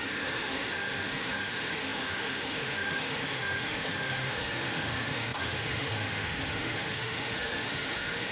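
PVC shrink-film printing machine running steadily, its copper printing cylinder turning against a rubber roller as the film feeds through: an even mechanical noise with a few steady high tones that does not change.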